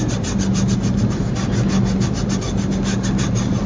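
Fingertips rubbing mica powder through the mesh of a silkscreen onto polymer clay: faint, quick back-and-forth strokes, several a second, over a steady low hum.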